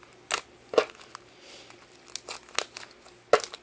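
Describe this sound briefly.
Slime being squeezed, kneaded and pulled apart by hand: irregular sticky pops, clicks and short crackling, tearing sounds.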